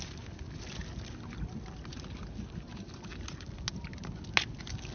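Wind rumbling on the microphone, with scattered light clicks and knocks from a gill net being hauled in by hand over the side of a boat; one sharper click near the end.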